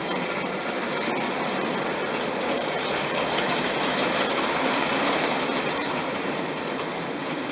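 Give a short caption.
Märklin gauge 1 HR Pacific tinplate model locomotive and its coaches running on tinplate track: a dense, steady metallic rattle and rumble of wheels and mechanism.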